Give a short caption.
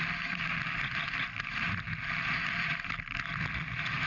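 Skis running and carving over groomed snow, heard from a camera mounted on the ski: a loud, continuous rushing hiss and rumble, with many small clicks and knocks from the snow surface.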